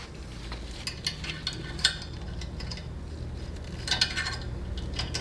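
A small screwdriver scraping and clicking against the steel E-clip on the 2-3 accumulator piston of a TH475 transmission valve body while it is pried loose: a scatter of light metallic clicks over a steady low hum.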